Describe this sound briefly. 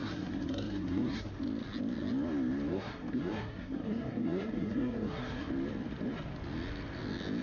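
Dirt bike engine under way on a rough trail, its revs rising and falling constantly as the throttle is worked, with scattered knocks and clatter from the bike over the rough ground.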